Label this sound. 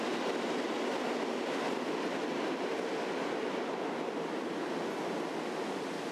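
subway train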